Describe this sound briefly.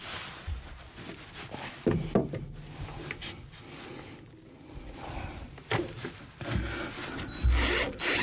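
Cordless drill driving a screw: handling clicks and a couple of sharp knocks.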